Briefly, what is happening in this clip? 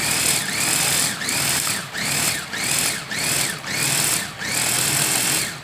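Electric push-top mini chopper (hachoir) chopping fresh parsley.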